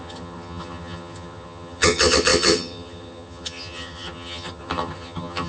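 A metal utensil rapped quickly against the stainless-steel stand-mixer bowl while butter is added: a ringing run of about seven clinks, under a second long, about one and a half seconds in, with faint handling noises around it.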